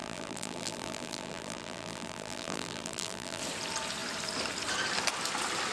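Battered whole chicken deep-frying in a cast-iron cauldron of hot oil: a steady sizzling hiss that grows louder about three and a half to four and a half seconds in, as the chicken is pushed under and the oil bubbles hard.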